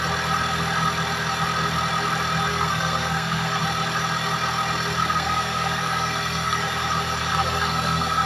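A steady hum with a faint held whine above it, unchanging throughout, like a motor or engine running at constant speed.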